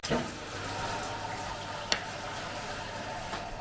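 Gas burner flame in a traditional brick bread oven, burning with a steady rushing hiss over a low hum. A single sharp tap comes about two seconds in.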